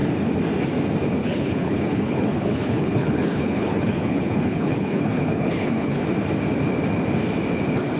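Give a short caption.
Moscow Metro train arriving at a platform: loud running noise with a steady high whine.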